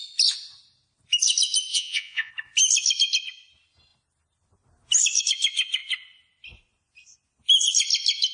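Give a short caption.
Wasps buzzing steadily around their open paper comb nest.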